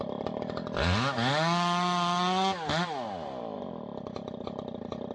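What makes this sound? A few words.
chainsaw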